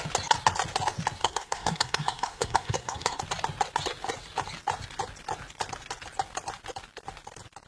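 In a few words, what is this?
horse hooves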